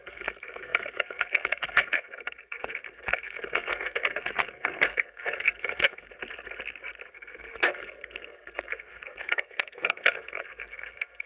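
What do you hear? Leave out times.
Mountain bike riding fast down a rough forest trail: a constant rattle and clatter of the bike and tyres over roots and rocks.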